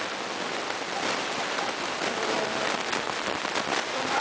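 Audience applauding: a steady dense crackle of many hands clapping.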